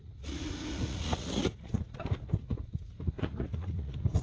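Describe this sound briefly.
Cordless drill running in short bursts while screwing a board to a plywood barn wall.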